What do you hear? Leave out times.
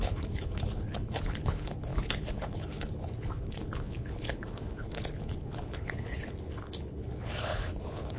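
Close-miked chewing and biting of a person eating rice with chicken curry by hand, full of short wet clicks, with the squelch of fingers working through rice and gravy.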